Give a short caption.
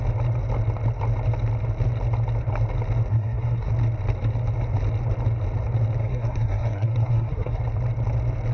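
Steady, loud low rumble of wind and road vibration picked up by a handlebar-mounted GoPro Hero 4 on a moving bicycle, with a few sharp knocks from bumps in the road.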